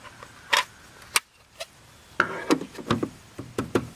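Plastic drip tray and grate of a Keurig K55 coffee brewer being fitted back onto the base. A couple of sharp plastic clicks come first, then a busier run of knocks and rattles in the second half.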